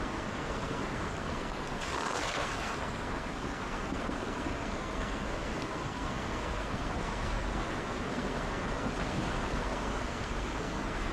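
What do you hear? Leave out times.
Steady rush of flowing river water.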